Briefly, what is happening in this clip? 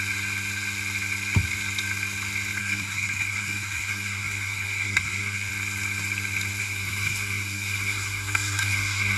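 Bacon strips sizzling in a hot frying pan, heard close up, over a steady low hum. Scattered short knocks as more strips are laid in and the tongs touch the pan.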